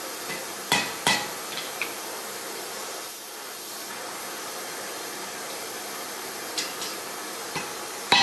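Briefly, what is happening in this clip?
Hand hammer striking the red-hot end of a 3/8 in. steel rod in a heading tool, upsetting it into a countersunk rivet head. The blows ring metallically: a few scattered strikes.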